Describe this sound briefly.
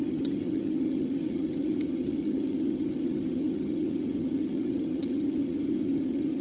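Steady hum of an idling police cruiser's engine and running fan.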